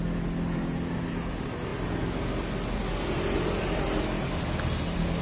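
A steady low motor hum runs unchanged throughout.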